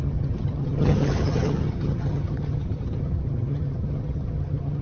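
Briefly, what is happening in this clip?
Inside a moving coach bus: a steady low engine and road rumble.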